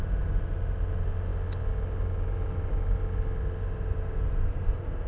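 Scudo camper van driving on the road, heard from inside the cabin: a steady low engine and road rumble, with one faint click about one and a half seconds in.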